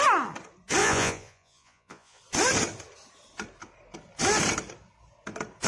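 Pneumatic impact wrench on a scooter's rear wheel nuts, fired in five short bursts of about half a second each. Each burst carries an air hiss and a motor pitch that drops as it hammers, typical of wheel nuts being run down tight.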